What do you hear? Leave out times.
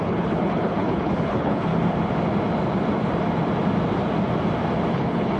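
E5 series Shinkansen running at speed through a tunnel, heard from inside the passenger cabin: a loud, steady rumble with a low hum underneath, unchanging throughout.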